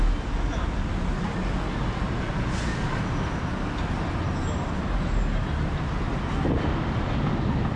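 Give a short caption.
Busy city street ambience: a steady low rumble of road traffic from the avenue, with passing pedestrians' voices now and then.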